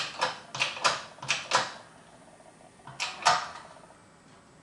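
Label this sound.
tapping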